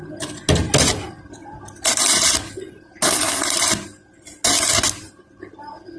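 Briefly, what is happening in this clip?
Arc welding.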